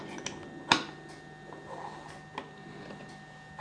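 Small hard-plastic Kinder Surprise toy figures being handled and set down on a table: a scatter of light clicks and taps, the sharpest about a second in.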